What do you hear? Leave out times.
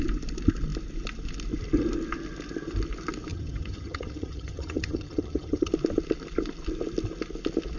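Water heard underwater through a camera housing: a muffled wash of water with a steady crackle of small clicks.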